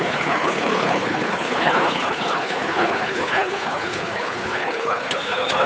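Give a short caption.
Background chatter of several voices over street noise and the sizzle of jalebis and pakoras deep-frying in a large kadai of hot oil, with a few light clicks.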